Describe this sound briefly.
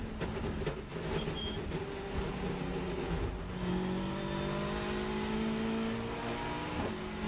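Caterham 420R race car's two-litre Ford Duratec four-cylinder at full racing effort, heard from the open cockpit.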